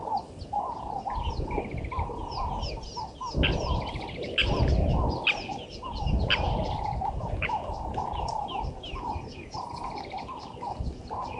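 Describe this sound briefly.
Several wild birds calling at once.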